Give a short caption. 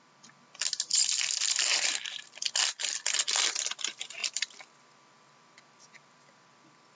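A trading-card pack's foil wrapper being torn open and crinkled in the hands.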